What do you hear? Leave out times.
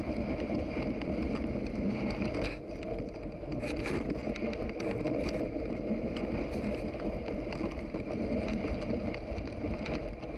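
Dog sled and team moving through deep fresh snow while breaking trail.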